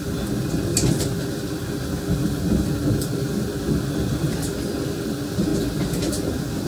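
Inside an NSB Class 74 (Stadler FLIRT) electric multiple unit on the move: a steady low running rumble, with a few sharp clicks from the wheels crossing points and rail joints.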